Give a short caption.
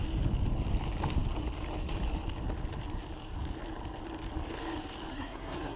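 Mountain bike descending a trail: wind rushes over the microphone and the bike rattles over rough ground.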